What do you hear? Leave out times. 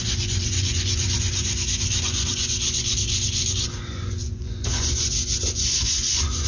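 Vine charcoal scratching on heavy drawing paper in rapid back-and-forth shading strokes.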